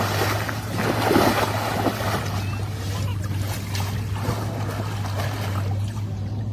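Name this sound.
elephant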